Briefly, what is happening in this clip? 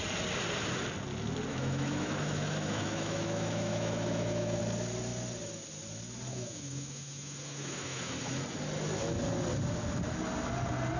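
A compact wheel loader's engine runs and revs up and down as the machine drives and works its bucket.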